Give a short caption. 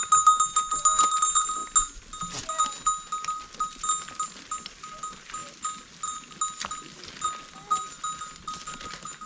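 Metal bells hung on a herd of goats, jangling continuously as the animals move.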